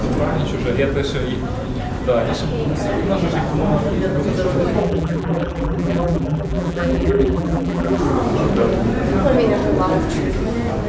A recording of the Native American section of the Denver Art Museum